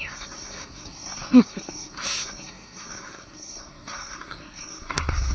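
Birds calling and insects chirping among grass and trees. A thin high chirp repeats about twice a second, and a short, louder falling call comes about a second in.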